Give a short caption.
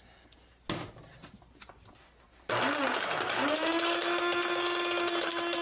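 A few knocks of the plastic blender cup being handled and seated.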